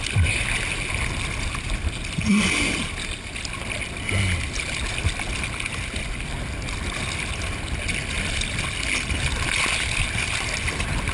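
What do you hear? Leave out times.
Water sloshing and lapping at the surface.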